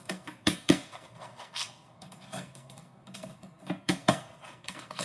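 Clear plastic waffle grids clicking and clattering as they are set down and slotted together edge to edge: an irregular run of light plastic taps, with a few sharper clicks about half a second in and again near the end.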